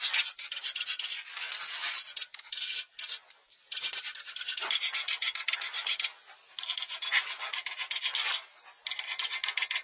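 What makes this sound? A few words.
crayon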